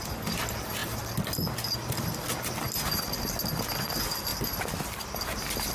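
Light, scattered taps and scrabbles of small puppies' paws on a plastic toddler slide and foam play mats, with one louder knock about one and a half seconds in.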